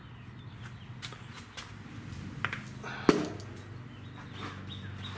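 Scattered light clicks and knocks of hands handling parts at a garden tractor engine's oil filter mount, the sharpest about three seconds in, over a steady low hum. Faint bird calls come in near the end.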